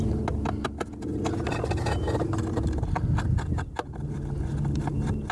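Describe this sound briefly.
Scattered light clicks and taps of hands and a small tool working wires into a pump's electrical terminal strip, over a low steady rumble.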